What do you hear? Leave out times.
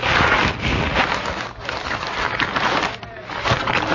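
Crackling rustle and scraping of packaging as a fishing rod in a long black sleeve is drawn out of a cardboard shipping box, coming in uneven surges.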